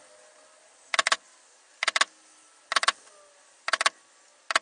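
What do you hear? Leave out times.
Center punch pressed into the layout lines of a cast iron engine cylinder casting, marking the bolt-hole centres.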